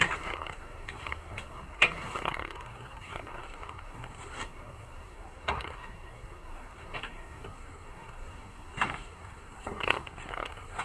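Wooden spatula stirring long beans in a coconut-milk sauce in a granite-coated wok, knocking and scraping against the pan at irregular moments every second or two, over a steady low hum.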